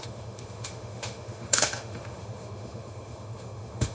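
Small clicks and scrapes of a screwdriver and plastic housing parts as a Keyang DDH-1801L cordless hammer drill is taken apart, with a louder scraping rattle just under two seconds in and one sharp knock near the end, over a steady low hum.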